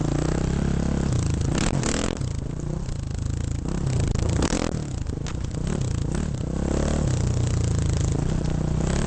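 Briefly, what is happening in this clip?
Dirt bike engine revving up and down over and over as the bike is ridden along a rough trail, with knocks and clatter from the bike jolting over bumps.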